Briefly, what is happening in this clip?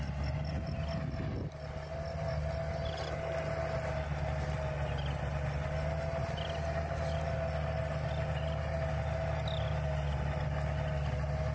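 Farm tractor engine running steadily under load while pulling a rotavator through grassy soil, with a steady mid-pitched whine over the engine note.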